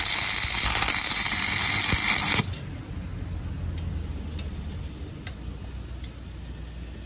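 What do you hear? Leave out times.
Stick (SMAW) welding arc on steel: two runs of quick sharp crackles as the electrode is struck and sputters.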